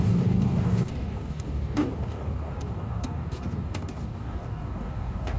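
Steel ladle clinking twice against steel pots and plates as curry is served, over the low hum of street traffic, which is louder for the first second.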